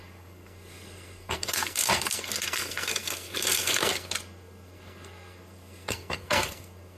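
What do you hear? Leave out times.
Chocolate bar wrapper crinkling and chocolate pieces being handled and set down on a plastic kitchen scale.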